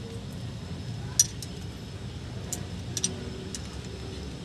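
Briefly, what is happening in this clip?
Steel hand tools clinking on the valve gear while the valve clearance is adjusted on a Kia Bongo JT 3.0 engine: a ring wrench and screwdriver on a rocker arm's adjusting screw and locknut. There are a few sharp clinks.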